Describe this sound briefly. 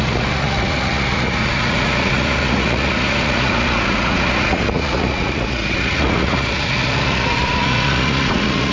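Steady engine and road noise of a moving car, with an unbroken low drone.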